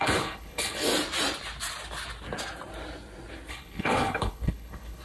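Cardboard puzzle box and picture pieces handled close to a phone's microphone: rubbing and scuffing, with one louder knock about three and a half seconds in.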